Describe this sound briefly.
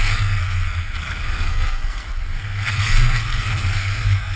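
Wind rushing over the GoPro Hero's microphone during a downhill ski run, a steady low rumble.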